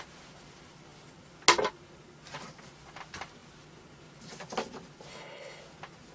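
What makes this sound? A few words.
cable connector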